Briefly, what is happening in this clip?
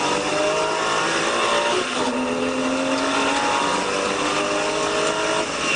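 Porsche race car engine heard from inside the cabin, running hard on a racing lap: its pitch climbs under acceleration and drops through braking and downshifts several times, over constant wind and tyre noise.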